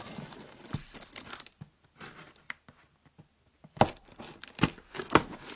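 A knife slicing packing tape on a cardboard box, with scraping, tearing and crinkling of the tape and cardboard. It goes quieter about midway, then sharper taps and scrapes follow near the end.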